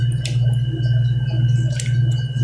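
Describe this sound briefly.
Thick béchamel sauce being ladled over eggplant slices in a baking dish: soft squishing with a few faint ticks from the ladle, over a steady low hum.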